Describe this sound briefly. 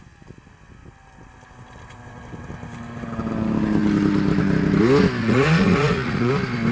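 Two snowmobiles, an Arctic Cat F6 and a Polaris, approach from far off, their engines growing steadily louder. Their pitch rises and falls as they pull up close.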